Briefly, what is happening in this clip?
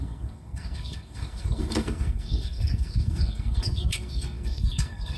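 Hands rustling a seatbelt bypass plug's plastic packaging and working the seatbelt sensor's plastic wiring connector under a UTV seat, with a few sharp clicks, over a low rumble.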